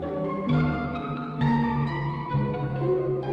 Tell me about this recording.
Inside the small newly renovated church. The sound of a string quartet, performing a composition by Bojan Vuletic during Asphalt Festival. soundmap nrw - social ambiences and topographic field recordings